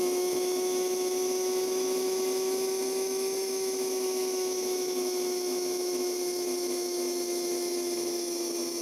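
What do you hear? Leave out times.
1973 BMW R75/5's air-cooled boxer-twin engine running at cruising speed, a steady droning whine whose pitch slowly eases down.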